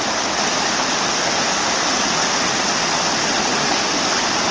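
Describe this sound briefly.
Steady, even rushing noise like running water, at a constant level throughout.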